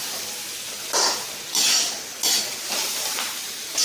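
Perforated metal spatula stirring brinjal and drumstick pieces frying in oil in a metal kadai: a low sizzle with about five scraping strokes of the spatula against the pan, the first about a second in.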